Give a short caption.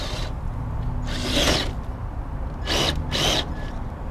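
Traxxas TRX-4 Sport RC crawler's electric motor and gears whining as it drives over rough ground.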